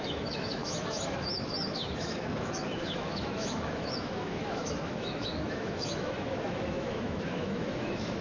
OWI Mall Sound Open Area
The ambient sound of a mall that has an open sky area